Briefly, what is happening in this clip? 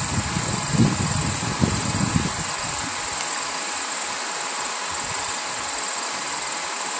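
Insects trilling in a steady, high-pitched, fast-pulsing chorus.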